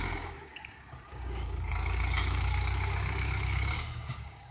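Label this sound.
diesel engine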